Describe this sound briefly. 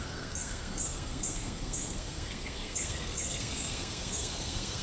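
Woodland ambience.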